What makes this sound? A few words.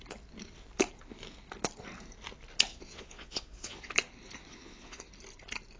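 chewing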